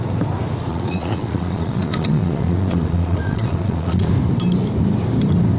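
A small metal wrench clinking against the bolts of a pressure washer's pump head as they are tightened, with scattered sharp metallic clicks, the loudest about three and a half seconds in, over a steady low rumble.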